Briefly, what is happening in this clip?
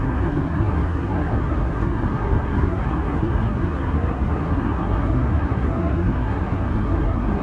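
Steady low rumble and hum inside the cabin of an Airbus A380 with Engine Alliance GP7200 engines, taxiing on the ground at low power, heard from a window seat on the upper deck.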